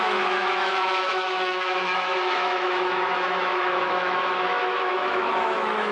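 A pack of racing pickup trucks running flat out in a line, their many engines blending into one loud, steady drone of several overlapping pitches. The pitches shift slowly and dip slightly near the end as the pack turns away.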